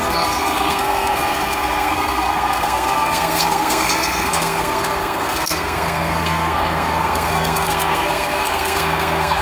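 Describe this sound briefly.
A G-scale model diesel train running, with a steady low engine drone that swells and eases, and a couple of sharp clicks from the wheels on the track.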